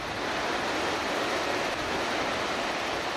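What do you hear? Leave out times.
Surf breaking along an ocean beach, a steady even rush, mixed with wind on the microphone.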